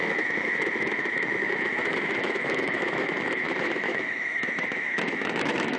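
Fireworks display going off, with popping and crackling that thickens into a dense burst of crackles about five seconds in, over a continuous crowd hubbub. A steady high whine runs underneath the whole time.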